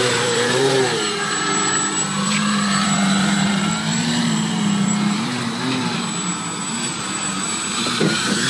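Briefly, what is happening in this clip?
Motor and propeller of a remote-control flying lawnmower model buzzing in flight, the pitch gliding up and down and holding at different levels as the throttle is worked through manoeuvres.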